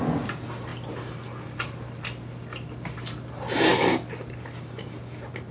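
A person slurping a mouthful of spicy cold bibim-myeon noodles off chopsticks, one loud slurp about three and a half seconds in, with small mouth clicks of chewing around it.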